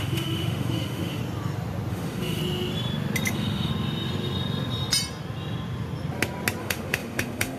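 Hand hammer striking a curved steel blade on a small anvil: one sharp blow about four and a half seconds in, then a rapid run of light, ringing taps, about five a second, through the last two seconds. A steady low rumble runs underneath.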